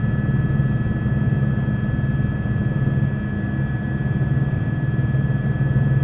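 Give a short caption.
News helicopter engine and rotor noise.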